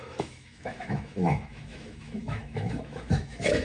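Pit bull making a few short whining sounds, ending in one short, loud, breathy burst near the end.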